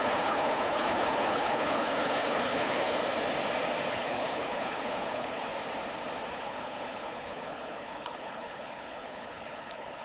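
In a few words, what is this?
freight train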